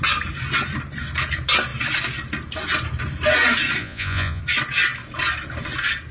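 Wooden spatula stirring thick rice-flake, jaggery and coconut-milk payasam in an aluminium pot, with irregular scrapes and knocks against the pot's sides and bottom. The sound cuts off abruptly near the end.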